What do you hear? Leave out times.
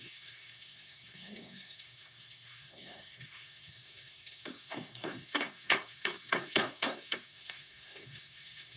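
Rice sizzling as it fries in a nonstick frying pan.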